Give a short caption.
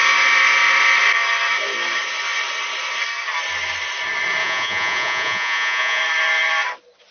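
Mini milling machine's spindle motor running steadily with a 4.2 mm drill bit cutting a tapping hole for a 5 mm thread in a lathe carriage.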